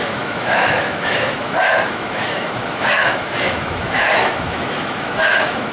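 A woman breathing hard from exertion during rolling V-ups: sharp, noisy breaths about once a second, in time with the reps.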